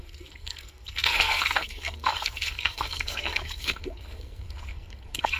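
Hands squelching and sloshing through wet mud and shallow muddy water while digging out a flooded hole, in irregular wet slaps and splashes, loudest about half a second in.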